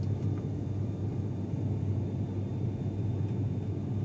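ATR 42-600 turboprop engines and propellers heard inside the cabin in flight: a loud, steady low drone.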